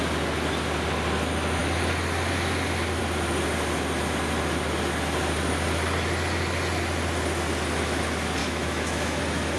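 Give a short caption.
Truck-mounted borewell drilling rig with an ELGi air compressor running steadily at work.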